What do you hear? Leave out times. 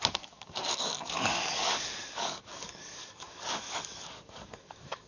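Irregular scraping and rustling with scattered light knocks as a new RV slide ski strip is pushed through into place under the slide-out, with masking tape being handled.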